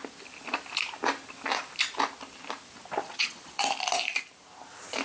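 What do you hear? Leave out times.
Close-up crunching and chewing of crisp food, mainly bites of raw cucumber: a quick string of crunches and wet mouth clicks.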